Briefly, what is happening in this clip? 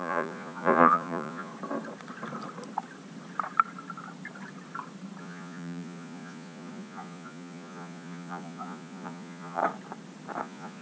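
Underwater sound of bream and tench feeding head-down on the lake bottom beside the camera.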